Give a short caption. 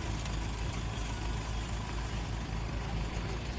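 Mahindra 585 DI tractor's diesel engine running steadily under load, hauling a loaded trolley.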